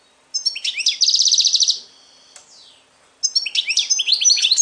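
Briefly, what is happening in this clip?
European goldfinch singing.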